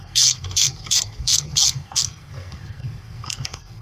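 Hand ratchet clicking as it is swung back while a plug screw on an outboard's lower unit is tightened: six sharp clicks at about two and a half a second, then two fainter ones near the end.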